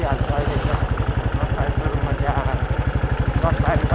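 Motorcycle engine running at a steady road speed, heard from the rider's seat, its exhaust beating in a rapid, even pulse.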